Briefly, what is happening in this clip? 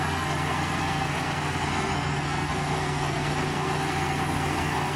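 Shantui crawler bulldozer's diesel engine running steadily as the dozer pushes a pile of soil with its blade.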